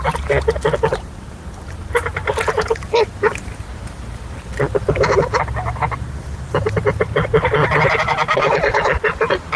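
White and grey domestic geese calling: runs of rapid, repeated honks with short pauses between them, the longest and loudest run in the second half.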